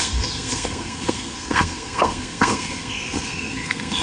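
Wooden spoon stirring crumbly cassava-starch dough in an aluminium bowl, with a handful of short knocks. The loudest comes about two seconds in. Faint bird chirps sound in the background.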